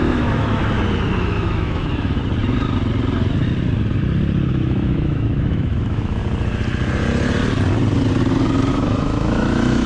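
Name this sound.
dirt bike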